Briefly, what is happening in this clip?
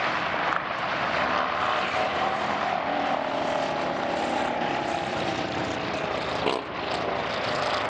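Airbus A340-300 on final approach, its four jet engines giving a steady loud roar.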